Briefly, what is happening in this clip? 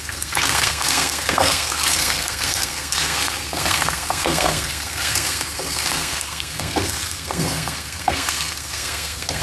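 Diced onion and boiled beef cubes sizzling in oil in a coated pot, stirred with a wooden spoon that scrapes and taps against the pot.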